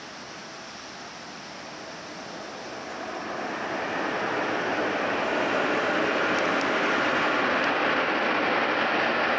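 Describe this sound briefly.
Four-engine Airbus A340-600 jet rolling out on a wet runway after landing.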